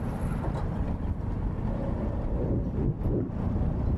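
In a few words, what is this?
traffic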